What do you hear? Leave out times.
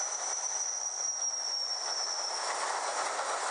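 JR Kyushu 885 series limited express electric train passing over a bridge.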